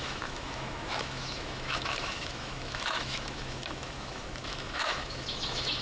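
Wood campfire crackling: a handful of sharp pops spaced a second or so apart, over a steady low hum.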